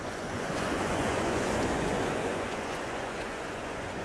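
Shallow surf washing in over the sand, swelling about a second in and then easing off.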